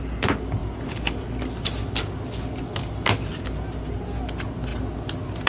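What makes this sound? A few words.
trading cards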